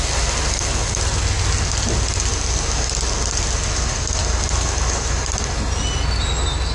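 Model Virginia Railway Express bi-level commuter train running along layout track: a steady low rumble with light, irregular clicking.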